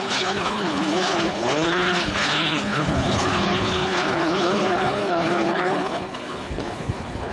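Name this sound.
motorcycle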